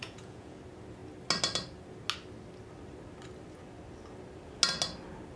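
Measuring spoon clinking and tapping against a jar of minced garlic as teaspoonfuls are scooped into the pot, in short bunches of sharp clinks every couple of seconds.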